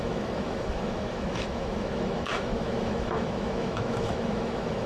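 A few light clicks and knocks of small paint jars being handled and picked up on a craft table, the sharpest about halfway through, over a steady fan hum.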